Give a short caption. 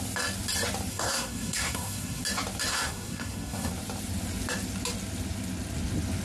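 Metal spatula scraping and clicking against a honeycomb stainless steel wok in irregular strokes as chilies, shallots and garlic are stir-fried in a little oil, over a steady sizzle.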